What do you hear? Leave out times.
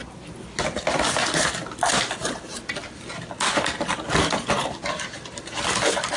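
Cardboard and plastic toy packaging being handled and pulled apart to free a toy broom.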